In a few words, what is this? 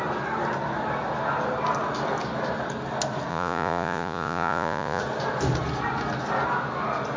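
dogs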